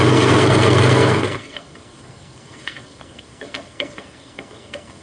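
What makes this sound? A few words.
drill press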